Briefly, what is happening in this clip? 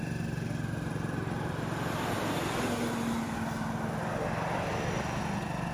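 Motorcycle engine running steadily at low speed.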